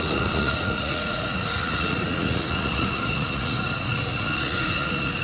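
Northrop Grumman B-2 Spirit's turbofan jet engines running as the bomber taxis: a steady high whine, strongest in a piercing tone, over a continuous low rumble.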